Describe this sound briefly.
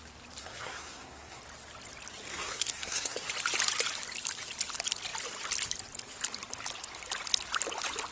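A dachshund wading in shallow sea water at the shoreline, its paws splashing irregularly in clusters over the lapping of small waves on sand.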